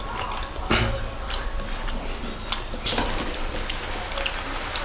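Wet eating sounds of soft, starchy fena bhat: fingers squishing and mixing the rice on plastic plates, with scattered small smacks and clicks of chewing over a steady low background.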